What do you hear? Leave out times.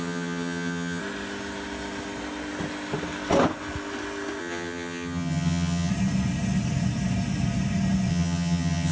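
Steady electric hum of a brewing pump motor, a set of fixed tones that shift a little a couple of times.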